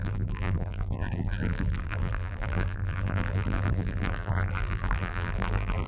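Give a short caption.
Wind buffeting the microphone over a mountain bike rolling down a rocky dirt trail, with frequent rattles and knocks as the bike rides over rocks and ruts.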